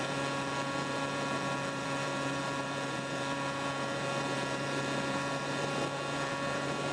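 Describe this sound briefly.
Motor and propeller of an FPV flying-wing model plane, recorded on board in flight.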